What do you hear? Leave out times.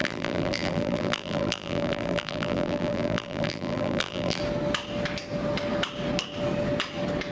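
Air hockey puck clacking against the mallets and the table's rails in a fast rally, sharp knocks at an irregular pace, over a steady hum.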